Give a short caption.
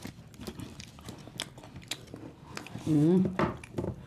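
Metal fork and spoon clicking and scraping on chocolate bars and foil wrappers, with small snaps as the chocolate breaks into pieces.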